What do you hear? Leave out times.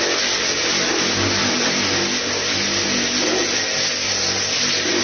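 Starq W3A portable car pressure washer running, its motor pump humming steadily under the hiss of the high-pressure water jet spraying onto a car's body panel.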